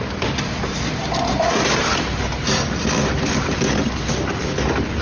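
Handling noises from a red plastic scoop worked inside a styrofoam tub: scattered light knocks and scrapes, with the sharpest taps about one and a half and three and a half seconds in.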